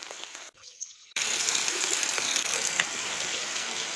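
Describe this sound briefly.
Heavy rain falling on tree leaves.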